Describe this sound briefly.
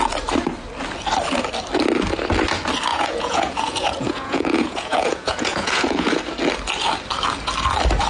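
A person biting and chewing ice close to the microphone.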